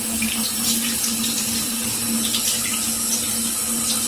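Water from a handheld shower hose running steadily over a nylon-stocking bag of aquarium filter media and splashing into a bathtub as the media is rinsed. A steady low hum sits under the water noise.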